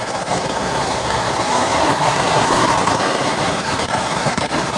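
Kawasaki Z1000SX's inline-four engine revving up as the motorcycle accelerates. Its note rises steadily for about two and a half seconds, then eases off, over steady wind and road noise. The engine is new and still being run in.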